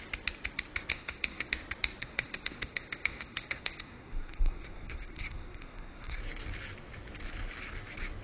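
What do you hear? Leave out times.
Plastic fidget cube worked fast by hand.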